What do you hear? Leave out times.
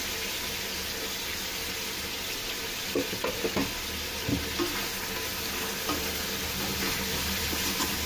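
Chicken pieces frying in oil in a steel wok.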